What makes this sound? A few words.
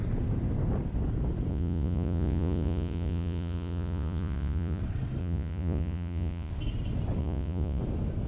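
motorcycle ride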